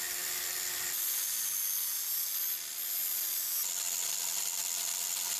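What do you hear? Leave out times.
Handheld rotary polisher spinning a foam polishing pad against a steel hammer head: a steady motor whine over a rubbing hiss.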